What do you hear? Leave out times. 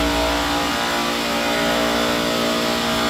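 Refrigeration rack of Copeland scroll compressors running steadily after start-up, a constant mechanical hum with a few steady tones.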